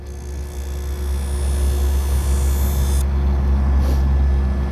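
Six-inch bench buffer's motor running steadily, with a high hiss from just after the start until about three seconds in as a knife edge is drawn across its spinning leather strop wheel.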